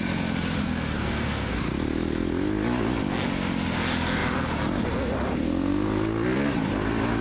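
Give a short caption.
Motocross bike engine heard from a camera on the bike, revving up and down over and over as the rider accelerates, shifts gear and backs off the throttle.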